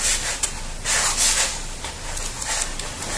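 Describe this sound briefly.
Paper pages of a large hardcover comic album being turned by hand: soft rustling and sliding, a few times over.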